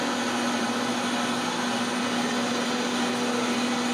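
Electric blender running steadily, a constant motor hum over a whirring noise.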